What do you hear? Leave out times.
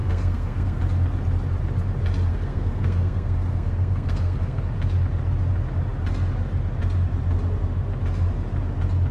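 Steady low rumble of an indoor swimming-pool arena.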